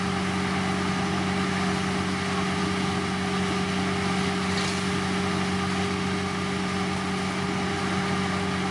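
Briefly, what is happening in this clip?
Diesel engine of heavy road-construction machinery running steadily at constant speed, a low even hum with no change in pitch.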